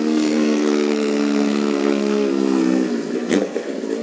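Sport bike engine held at high revs during a burnout, with a rushing noise across the top of the sound; about three seconds in the revs drop, and a sharp click follows.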